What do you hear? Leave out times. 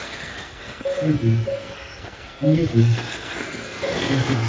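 Off-road RC buggies running around a dirt race track, a steady noisy background with a few brief rising and falling whines.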